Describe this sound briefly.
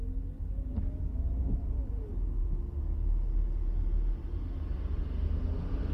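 Car driving on a wet road.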